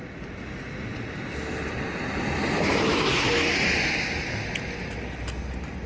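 A car passing close by: its tyre and engine noise swells, is loudest about three seconds in, then fades away.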